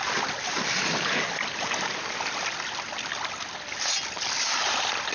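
A dense crowd of pond fish churning the water surface, a steady rush of small splashes. Two louder, sharper splashes come about four and four and a half seconds in.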